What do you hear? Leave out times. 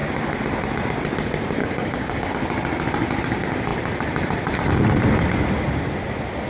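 Fireworks display: a dense string of aerial shell bursts and bangs.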